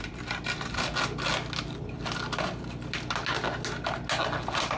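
Thin plastic bottle crinkling and crackling as hands squeeze and work it, an irregular string of sharp crackles that gets louder about three seconds in.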